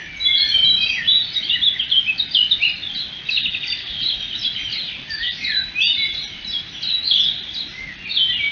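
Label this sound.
songbird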